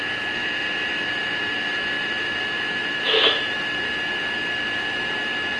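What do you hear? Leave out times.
Steady electrical hum and whine.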